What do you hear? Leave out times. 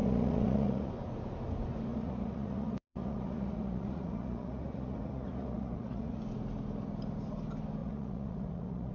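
Road, wind and engine noise of a vehicle driving, picked up by a dashcam microphone.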